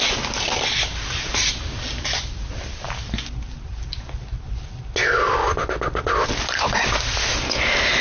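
Manual blood pressure cuff being taken: soft puffs of air about once every 0.7 seconds as the rubber hand bulb is squeezed, then a short quiet gap and a run of light clicks with a brief falling squeak as the cuff is handled and released.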